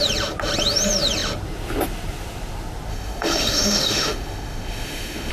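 Stepper motors of a Sainsmart Genmitsu 4040 Pro CNC router jogging an axis, with the spindle off. A steady whine slows and stops near the start, then come two short moves about three seconds apart, each whining up in pitch and back down as the motor speeds up and slows to a stop.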